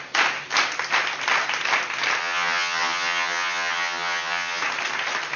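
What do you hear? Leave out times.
Recorded audience applause.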